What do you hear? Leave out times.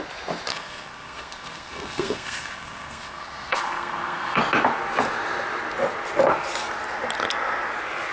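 Small metal parts of a sharpener clinking and knocking as they are handled, set down and fitted together by hand on a wooden workbench. Scattered sharp clicks.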